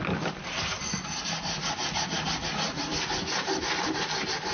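A wiry scouring pad scrubbed back and forth on a weathered teak slat wet with teak cleaner, in fast even strokes of about five or six a second, working the old grime off the wood.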